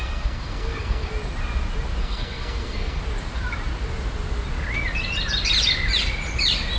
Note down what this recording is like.
unter schnur baum - stereofeldaufnahmen, im juni 08 - nachmittags, project: klang raum garten/ sound in public spaces - in & outdoor nearfield recordings